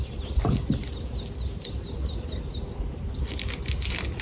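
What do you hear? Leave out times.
Light clicks and taps of a plastic food pack being handled.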